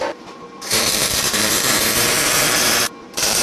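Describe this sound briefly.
Wire-feed welder arcing on 1/8-inch steel plate in short stitch welds.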